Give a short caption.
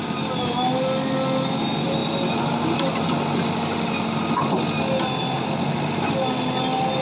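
JCB 3DX backhoe loader's diesel engine running steadily, with a hydraulic whine that wavers in pitch as the backhoe arm is worked.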